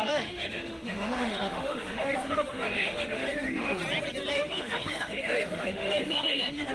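Many overlapping voices of spectators and players talking and calling out together, a steady chatter with no single voice standing out.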